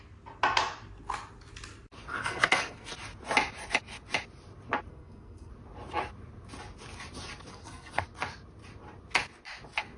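A kitchen knife cutting a red bell pepper on a plastic chopping board: irregular crisp cuts and taps of the blade on the board.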